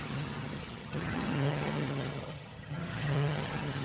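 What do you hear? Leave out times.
Nissan GQ Patrol's turbocharged TD42 diesel six climbing a rutted gully.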